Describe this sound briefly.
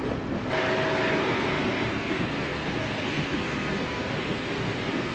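El Chepe (Chihuahua–Pacífico) passenger train running through the canyon, heard from an open carriage window: a steady rumble and rush of wheels on rail.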